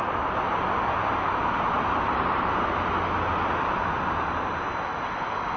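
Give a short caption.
Jet airliner engine noise.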